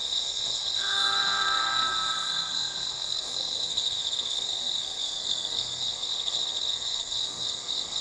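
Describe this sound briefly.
Crickets chirping in a steady, finely pulsing high-pitched chorus.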